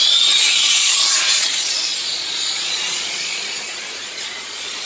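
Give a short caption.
Radio-controlled racing trucks running laps, their motors whining at high pitch and shifting as they accelerate and brake.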